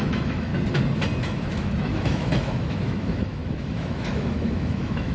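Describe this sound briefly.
Freight cars rolling steadily past: a continuous low rumble of steel wheels on rail with repeated clickety-clack clicks as wheels cross the rail joints. Covered hoppers give way to flatcars loaded with steel coils.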